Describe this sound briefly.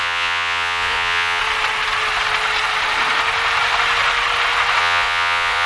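Cessna 172 cabin noise while taxiing on grass.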